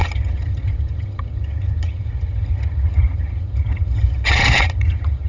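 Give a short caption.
A KWA M4 airsoft rifle firing full-auto bursts with a fast, even mechanical buzz.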